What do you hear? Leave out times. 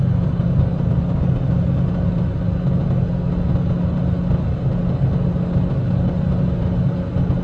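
Cummins X15 diesel engine of a semi truck pulling steadily up a long mountain grade under load, a continuous low drone.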